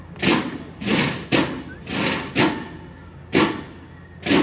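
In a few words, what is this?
drum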